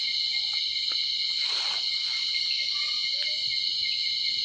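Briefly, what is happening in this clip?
Night chorus of crickets and other insects: a steady high-pitched trilling.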